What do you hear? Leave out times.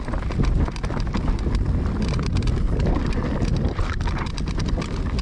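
Mountain bike ridden fast down a dirt forest trail: steady tyre noise on dirt and roots with constant clattering and rattling of the bike over bumps.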